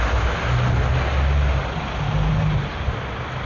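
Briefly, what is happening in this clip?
Street traffic: a motor vehicle drives past.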